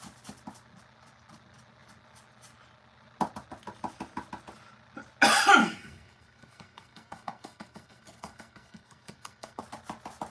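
A paintbrush dabbed quickly against a papier-mâché sculpture, stippling on paint in soft taps several a second from about a third of the way in. A short loud cough about halfway through, over a steady low hum.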